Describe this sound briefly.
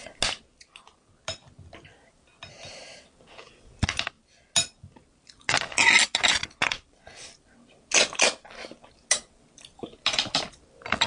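Close-miked chewing and mouth sounds of a person eating a coconut-milk vegetable stew by hand. Soft wet chewing runs throughout, broken by irregular sharp smacks and clicks.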